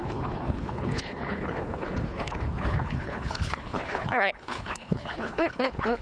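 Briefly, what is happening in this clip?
Indistinct voices over hurried footsteps and camera handling noise.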